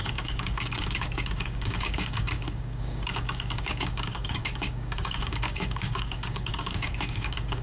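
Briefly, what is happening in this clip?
Fast touch typing at about 70 words per minute on a Noppoo Choc Mini mechanical keyboard with linear Cherry MX Red switches and thick POM Cherry-profile keycaps: a dense, rapid run of keystrokes with a few brief pauses.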